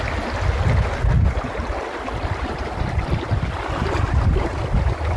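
Shallow mountain stream rippling over pebbles, a steady rushing hiss, with irregular low gusts of wind buffeting the microphone, the strongest about a second in.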